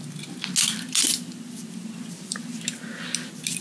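Benchmade 62T balisong trainer being flipped by hand: its metal handles and blade clicking against each other, with a quick cluster of sharp clicks about a second in and a few lighter ticks later.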